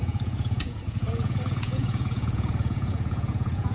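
A small engine running steadily at idle, a low rumble with a fast, even pulse. Two sharp clicks about a second apart near the start, and faint voices.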